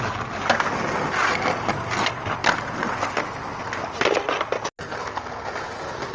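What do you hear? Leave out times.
Skateboard wheels rolling over rough pavement, broken by a series of sharp wooden clacks as the board's tail pops and the deck lands on the ground.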